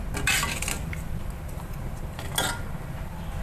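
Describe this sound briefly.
A metal spoon tapping and clinking against a steel pan while a thick coconut curry is stirred: about six light, irregular clicks.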